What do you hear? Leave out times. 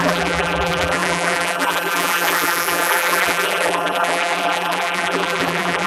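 Model freight train of covered hopper cars rolling past on the layout track: a steady rolling rattle of wheels on the rails.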